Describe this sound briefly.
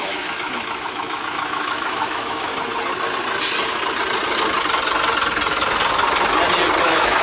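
A motor vehicle's engine coming closer and growing steadily louder.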